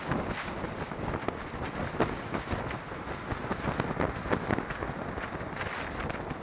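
Wind buffeting the microphone of a camera riding on a moving two-wheeler, over a steady bed of road and traffic noise, with many short gusty thumps.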